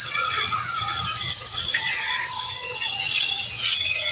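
Insect chorus: a steady high-pitched drone, with faint chirps here and there.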